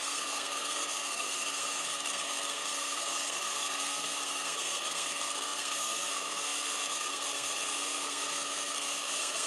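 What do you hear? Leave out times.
Countertop blender motor running steadily at a constant pitch, blending a thick cake batter of ground peanuts, chia and whole eggs.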